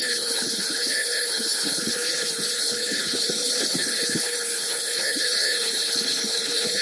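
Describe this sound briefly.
Electric angle grinder with a sanding disc running against a steel motorcycle fork tube: a steady motor whine with abrasive hiss.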